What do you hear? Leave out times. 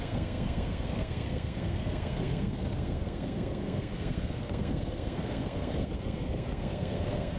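Steady wind noise buffeting the microphone of a speed trike coasting fast downhill, with the rumble of its wheels rolling on asphalt.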